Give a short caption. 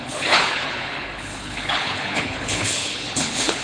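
Industrial machinery in a factory hall.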